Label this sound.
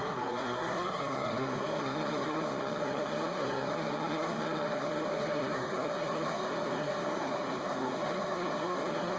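bus engine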